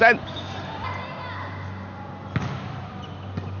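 A volleyball struck once, a single sharp hit about two and a half seconds in, over the low steady background of a sports hall, with a few faint smaller knocks near the end.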